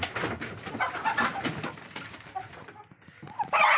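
Desi chickens flapping and scuffling as one is caught by hand, with some clucking; near the end the caught bird lets out a loud squawk.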